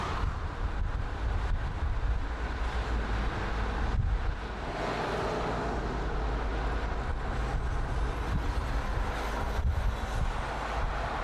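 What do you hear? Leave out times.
Volkswagen CrossTouran driving on a road: steady tyre and wind rush over a low rumble, with a few abrupt shifts in tone where the shots change.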